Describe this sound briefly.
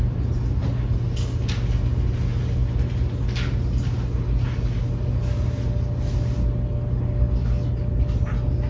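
Room tone of a large meeting room: a steady low hum with a faint steady tone above it, and a few soft clicks and rustles now and then.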